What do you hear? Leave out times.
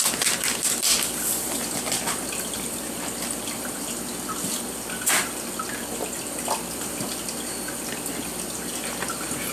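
Packaging being torn open by hand.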